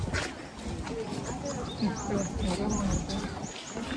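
Walking-crowd ambience on a stone path: background chatter of passers-by and footsteps, with a thump right at the start. From about one and a half seconds in, a string of short high chirps repeats roughly twice a second.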